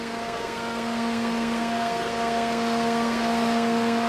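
Steady mechanical drone in a dyno bay: a constant-pitched hum with several overtones over a broad rushing noise, holding level without revving.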